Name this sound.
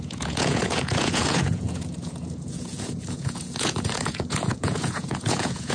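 bubble wrap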